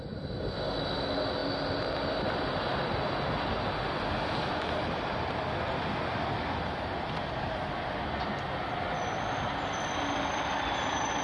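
Street traffic with a tram moving off along its tracks. The diesel engine of a heavy Yarra Trams Network Response Unit truck comes closer and grows louder near the end as it pulls up alongside.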